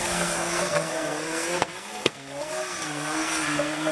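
Formula Offroad buggy's engine working hard under load as it climbs a steep sand hill, its pitch rising and falling as the throttle is worked. There is a brief dip with a couple of sharp clicks about two seconds in.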